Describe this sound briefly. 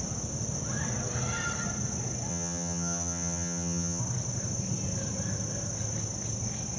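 Steady, high-pitched insect chorus over a low background hum.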